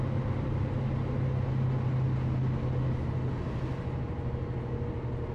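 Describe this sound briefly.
Mercedes-Benz O405GN² articulated bus's diesel engine running under way, heard from inside the bus, its note rising and falling as the bus drives.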